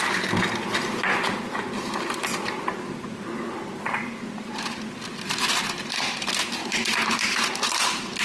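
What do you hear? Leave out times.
A small clear cellophane bag of candy pearls being handled and crinkled.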